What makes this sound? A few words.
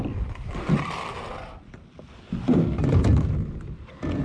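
hose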